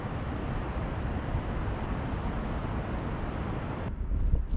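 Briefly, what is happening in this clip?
Steady rushing noise of wind on the microphone mixed with breaking surf.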